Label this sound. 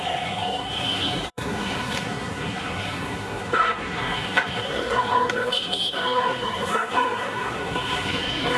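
car horn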